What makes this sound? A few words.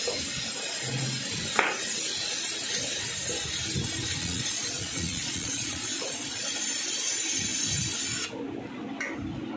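hiss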